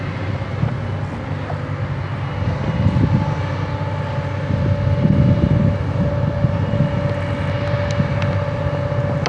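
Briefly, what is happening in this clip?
Hyundai 210LC-9 crawler excavator running at work, its diesel engine giving a steady hum with a faint even whine.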